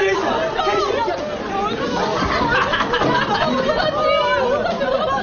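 Several people talking over one another: a steady hubbub of overlapping voices, like students chattering in a classroom.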